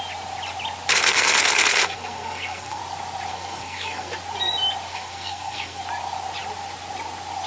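A camera shutter fires a rapid burst of frames for about a second, the loudest sound here, over near-silent surroundings. A bird gives a faint two-note chirp twice.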